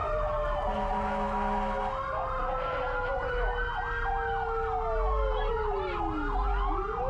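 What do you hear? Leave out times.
Fire engine sirens heard from inside the cab of a truck on an emergency run, more than one siren tone sounding at once.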